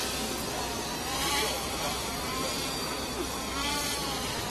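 MJX Bugs 2W quadcopter's brushless motors and propellers buzzing faintly as it flies, the whine's pitch sliding up and down several times as it turns and is steered.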